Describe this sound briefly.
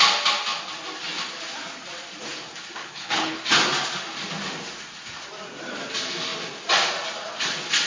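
Background chatter of several people in a busy brewing kitchen, broken by knocks and clatter of stainless-steel kettles and equipment.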